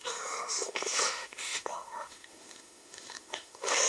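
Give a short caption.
Close-miked eating sounds of a person chewing handfuls of chicken biryani rice and curry gravy.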